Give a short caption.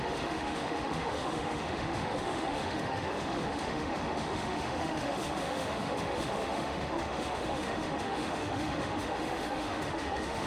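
Long freight train of open-top wagons rolling past right alongside: a steady, loud noise of steel wheels running over the rails, with no change in level.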